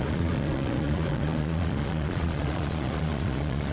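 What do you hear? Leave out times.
Steady low rumble of many vehicle engines running together as a line of sprint cars moves out with push trucks and ATVs.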